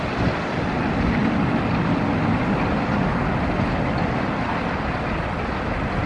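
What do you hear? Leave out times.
Inland motor cargo ship's diesel engine running steadily as the vessel passes at close range, mixed with wind rumble on the microphone.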